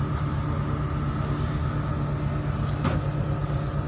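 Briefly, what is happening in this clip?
Steady low drone of a ship's engines and machinery heard from the open deck, with a steady higher whine above it.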